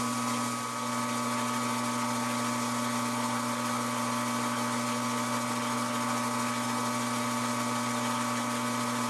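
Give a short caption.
Metal lathe running steadily with a constant hum and whine during a thread-cutting pass on a rifle screw.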